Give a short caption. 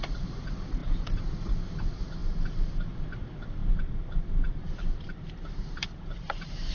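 Car engine running inside the cabin.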